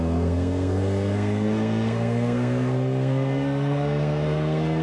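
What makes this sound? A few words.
car engine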